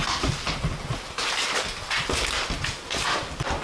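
Footsteps of a person walking at an uneven pace, with scuffs.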